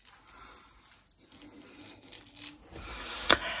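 Gold chain necklaces handled by hand: light metallic clinks and ticks as the links knock against each other and against metal rings. A sharper click comes near the end.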